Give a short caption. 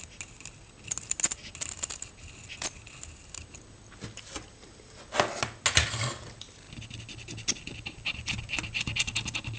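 Copper desoldering braid pressed and drawn across a circuit board's surface-mount pads under a soldering iron tip: an irregular run of small crackles, clicks and scratches as leftover solder is wicked off.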